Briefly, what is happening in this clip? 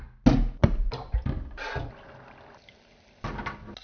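A string of sharp clinks and knocks from metal dishes and a steel bowl being handled and set down on a wooden table, some with a short ringing tail, and quiet handling noise between them.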